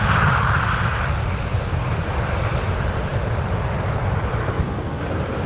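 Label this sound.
jet engine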